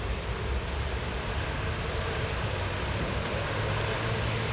Zhongxing St., Yonghe Dist., New Taipei City - Rainy Day
Rainy Day, Traffic Sound, Early morning
Zoom H4n + Rode NT4